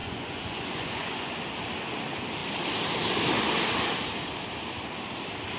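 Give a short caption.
Surf breaking on a sandy, rocky shore.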